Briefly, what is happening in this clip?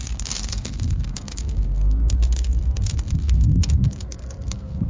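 8–16 mm quartz gravel stirred and scooped by hand.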